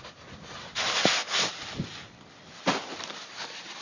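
Camping gear being handled in gloved hands: a loud rustling about a second in, with a few separate clicks and knocks.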